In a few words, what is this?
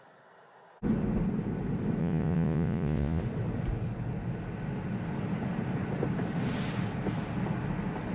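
car cabin noise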